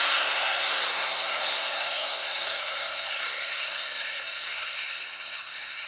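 Handheld electric circular saw spinning down after its cut: a whine that falls slowly in pitch and fades away steadily as the motor and blade coast to a stop.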